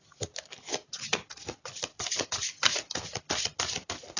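A deck of Oracle de la Triade cards being shuffled by hand: a quick, irregular run of soft card flicks and slides that starts about half a second in.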